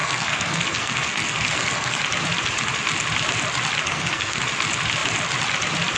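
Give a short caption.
Hot oil sizzling and bubbling steadily as sesame-coated chicken pakora pieces deep-fry in a pan, the pieces now fried through.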